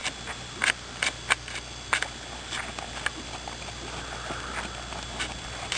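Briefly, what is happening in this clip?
Horse trotting in a sand arena.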